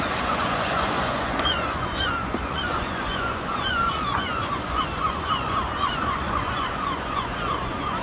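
A colony of seabirds calling from the sea cliffs: many short calls overlapping, several a second. A single knock near the end.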